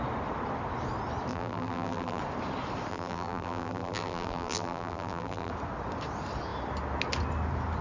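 Outdoor ambience: a steady background hiss with a few faint bird chirps and several small sharp clicks. A low hum rises near the end.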